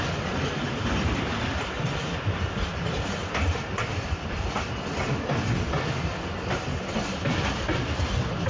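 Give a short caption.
Steel wheels of a moving passenger coach clattering over rail joints and station points, over a steady running rumble.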